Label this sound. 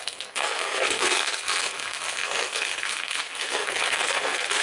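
packaging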